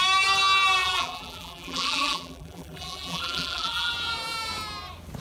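Sheep bleating in a flock of ewes and lambs: one loud bleat near the start, a short, rougher call about one and a half seconds in, then a longer, fainter bleat.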